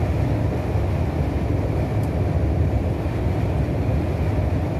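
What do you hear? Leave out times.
Steady low drone of engine and tyre noise inside a coach at cruising speed on a motorway.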